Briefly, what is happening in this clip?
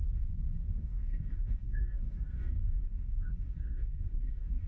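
Kawasaki ZRX 1100's inline-four engine running with a loud, steady low rumble, the bike brought back to life after years laid up. Short high chirps at shifting pitches sound over it throughout.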